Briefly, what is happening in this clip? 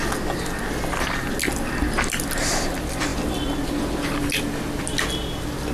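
Close-miked chewing and crunching of a rice and fish meal: scattered wet mouth clicks and crisp bites.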